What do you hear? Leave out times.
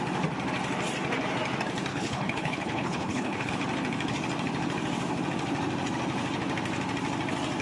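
Engine-driven tilting-drum concrete mixer running steadily as it mixes a batch for a concrete roof slab, a continuous loud mechanical din with no break.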